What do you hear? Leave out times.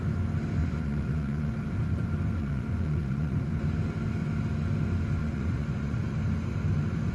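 Steady low hum and rumble of a running motor, even and unchanging throughout.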